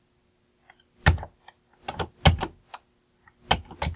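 Keys on a Commodore computer's keyboard being pressed, a handful of scattered clacks starting about a second in and bunching up near the end.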